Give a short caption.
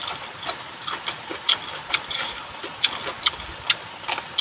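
Close eating sounds.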